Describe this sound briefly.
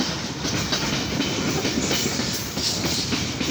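AGE-30 diesel-electric locomotive passing close by.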